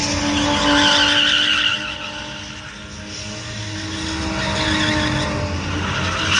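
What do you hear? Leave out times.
Drift car's engine revving hard.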